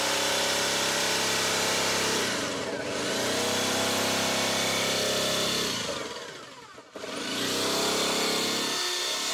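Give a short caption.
Corded jigsaw fitted with a wood blade, cutting a speaker hole through a plastic dashboard. It starts with two short bursts of the trigger.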